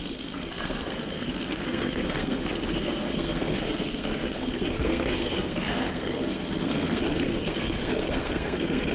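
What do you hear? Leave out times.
Mountain bike being ridden down a dirt singletrack: a steady rumble of knobby tyres over dirt and roots, broken by many small knocks and rattles from the bike's chain and frame over rough ground.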